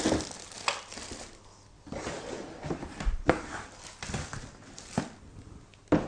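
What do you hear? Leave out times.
Packaging rustling and crinkling as a liquid CPU cooler is lifted out of its box and unwrapped, with a few light knocks in between.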